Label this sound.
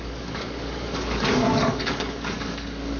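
excavator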